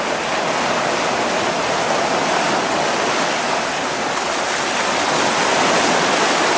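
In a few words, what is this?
ocean waves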